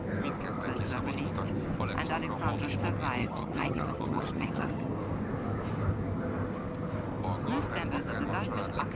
Páva St Budapest, Hungary, Europe - Holocaust Memorial Center
Recorded in the museum, using the English - Hungarian simultaneous narration provided via headphones and other voices inside the room.